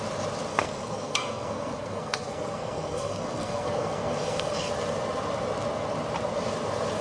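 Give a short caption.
Steady sizzling hiss from a wok of browned pork bones and water heating over a gas flame.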